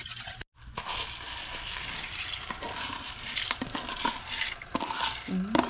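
Kitchen food-preparation sounds: scattered clicks and knocks of utensils and dishes against a light steady haze.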